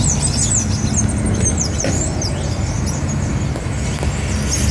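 Many small birds chirping in a tree: quick high chirps, thickest in the first second and a half and again near the end. Under them runs a faint low steady hum.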